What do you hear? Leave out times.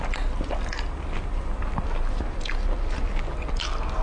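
Close-miked chewing and biting of stewed pork knuckle: wet mouth sounds with irregular sharp clicks and smacks.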